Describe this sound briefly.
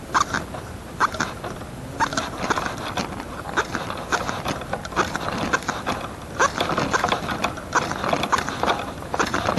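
Fly line being stripped in by hand off a fly rod: a quiet run of short rasps, scrapes and clicks at an uneven pace.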